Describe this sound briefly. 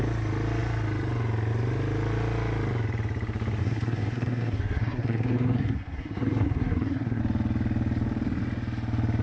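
Yamaha TW200's air-cooled single-cylinder four-stroke engine running under way, its pitch rising and falling as the throttle is worked.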